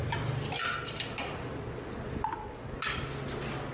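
Sharp clinks of a steel serving spoon and small steel bowls against a stainless-steel divided meal plate as side dishes are served, about half a dozen in all, one about two and a half seconds in ringing briefly. A steady low hum runs underneath.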